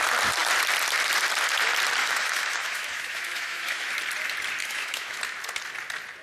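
Audience applauding: many hands clapping together, loud at first and then slowly dying away until it cuts off near the end.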